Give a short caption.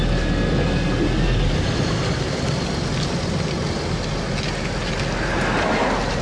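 Motor vehicle noise.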